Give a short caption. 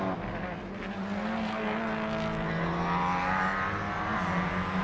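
Honda Civic Type R FL5 TCR race cars' 2.0-litre turbocharged four-cylinder engines running hard past the trackside, the pitch climbing under acceleration and dropping in steps at each sequential-gearbox upshift.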